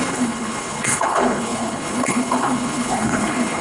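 Light clicks of small machined parts handled in the fingers: a Delrin bearing block with its ball bearings and the loose spacer inside. One sharp click about a second in, a few lighter ones right after, and another click a little past two seconds.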